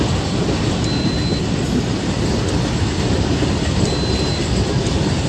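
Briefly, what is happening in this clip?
Long Indian Railways freight train of covered wagons, two rakes coupled together, rolling steadily past: a continuous rumble and clatter of wheels over the rail joints.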